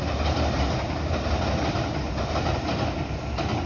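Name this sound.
train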